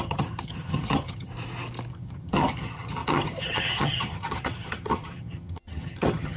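A knife slicing through the packing tape on a cardboard shipping box: a handful of sharp cutting and ripping strokes at uneven intervals, with scraping against the cardboard, then the flap being pulled open. A steady low hum runs underneath.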